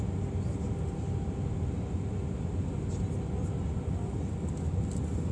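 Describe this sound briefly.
Airbus A319 cabin noise during descent: a steady low rumble of the jet engines and airflow, with a faint steady hum on top, heard from inside the cabin.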